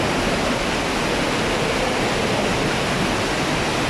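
Steady, even rush of running water, unchanging throughout.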